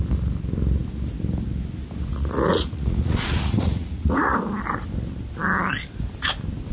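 Domestic cat purring steadily close to the microphone, with a few brief louder noises in the middle and some light clicks near the end.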